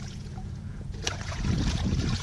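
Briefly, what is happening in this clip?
Wire-mesh fish basket being dunked and lifted through water among weeds, making splashing and trickling sounds.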